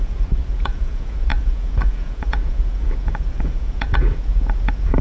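Footsteps on a sandy trail, a short sharp tick about every half second, over a low steady rumble of wind on the microphone.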